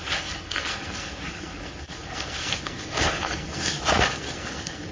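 Emergency tarp rustling and crinkling as it is pulled from its stuff sack and unfolded, with two louder flaps about three and four seconds in as it is shaken out and spread on the ground.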